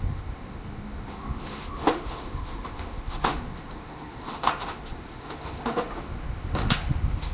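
A handful of sharp, light clicks and taps, roughly one every second or so, from handling during air-conditioner installation work, over a low steady rumble.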